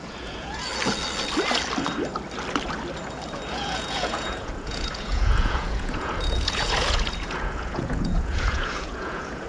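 Water lapping against the hull of a small aluminium boat, with low rumbles of wind on the microphone about halfway through and again near the end.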